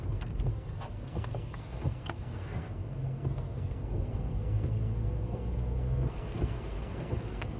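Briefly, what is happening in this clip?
Inside a vehicle driving on a wet road: a steady low engine and tyre rumble with the hiss of wet tyres and rain, and scattered small ticks and taps.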